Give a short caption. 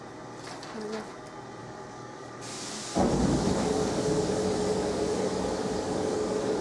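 A few light knocks.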